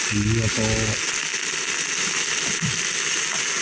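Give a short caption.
Steak searing in a hot cast iron skillet: a steady sizzle that starts sharply as the meat goes into the pan. A few short low voice sounds come over it.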